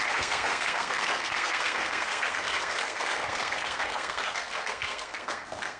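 Congregation applauding, many hands clapping together, thinning out and dying away near the end.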